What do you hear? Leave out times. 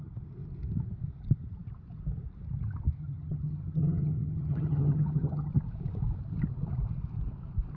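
Muffled underwater sound through a submerged camera housing: a low, uneven rumble of moving water with scattered small clicks and knocks.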